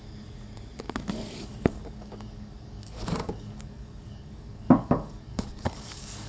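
Handling noise: soft rustles and several light knocks, the loudest a close pair about four and a half seconds in, over a low steady hum.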